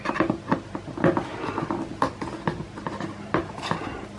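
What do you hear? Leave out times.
Fingernails picking and scratching at a tape seal on a cardboard box.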